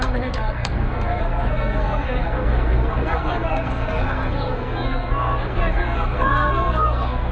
Zhongxiao W. Rd., Taipei City - Road corner
Protest actions are expected to be paralyzed major traffic roads, Opposition to nuclear power, Protest
Sony PCM D50+ Soundman OKM II
Taipei City, Taiwan, 27 April 2014, 16:08